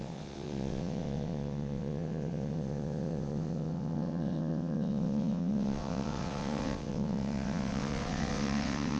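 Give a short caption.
Audi RS7 Performance's twin-turbo V8 heard from inside the cabin over road rumble: a steady drone at cruise.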